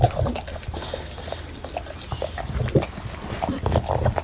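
English bulldog licking and nuzzling a person's neck at close range: irregular wet smacks and clicks over snuffling breaths.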